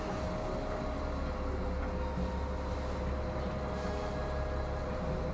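Fishing boat's engine running steadily: a low drone with a steady whine over it and a wash of noise.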